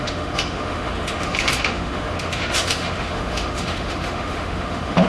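Light handling noises as butter is unwrapped and portioned by hand: scattered small clicks and rustles over a steady low hum.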